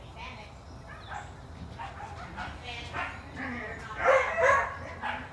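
A dog vocalizing in a series of short pitched calls that build to the loudest ones about four seconds in.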